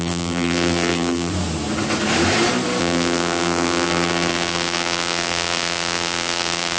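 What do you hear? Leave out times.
MGB B-series four-cylinder engine with a crossflow head, running on an engine dyno. It is blipped up and down several times.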